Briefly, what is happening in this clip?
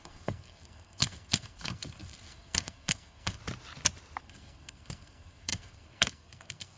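Wood being chopped with a blade tool.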